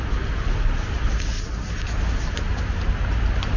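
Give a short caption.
City street ambience: a steady low traffic rumble with faint scattered ticks.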